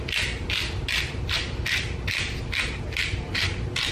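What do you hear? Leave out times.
Hand-twisted black pepper grinder grinding peppercorns.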